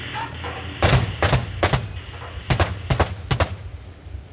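Live military gunfire: about a dozen sharp shots in short, uneven bursts, many coming in close pairs, over about three seconds, each with a short echo, over a low steady rumble.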